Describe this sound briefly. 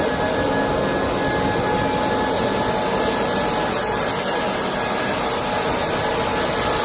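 Steady jet turbine noise from a large military cargo jet parked on the flight line, a loud rush with a high whine held on a steady pitch, while its rear cargo ramp is raised.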